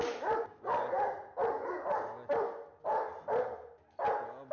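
Doberman Pinscher barking on command at a handler in protection training: a steady run of rapid, forceful barks, about two a second.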